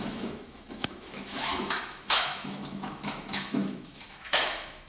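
Handling noise from an M4-style rifle being assembled on a tiled floor: rustling and small clicks, with two sharp clacks about two seconds apart.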